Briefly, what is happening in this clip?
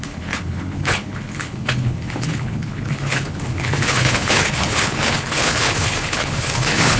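Scissors snipping through a clear plastic bag, with scattered sharp clicks and crackles.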